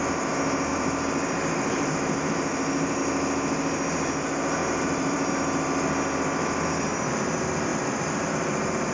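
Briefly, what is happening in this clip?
Lobster boat's engine running steadily, a constant even drone.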